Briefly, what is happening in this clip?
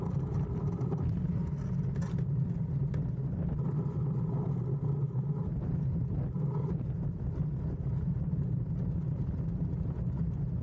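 DN-class iceboat sailing fast over ice: a steady low rumble of the runners on the ice, with wind rushing past.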